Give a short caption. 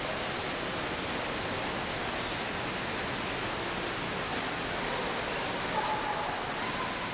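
Steady rush of falling water, an even hiss that does not change.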